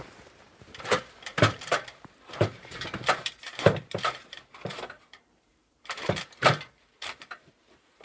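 A series of irregular knocks and clatters from handling hard objects, with a short quiet gap about five and a half seconds in.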